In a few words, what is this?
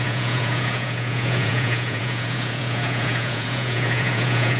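belt sander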